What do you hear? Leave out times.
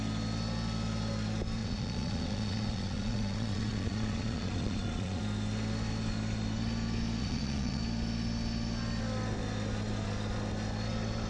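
Kubota BX1880 compact tractor's small three-cylinder diesel running steadily at working speed.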